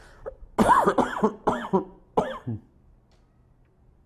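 A man coughs four times in quick succession, starting about a second in.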